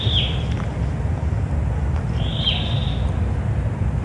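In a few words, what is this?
bird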